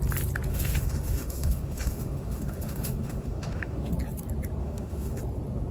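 A stray cat chewing and biting into raw fish: faint, irregular clicks of eating.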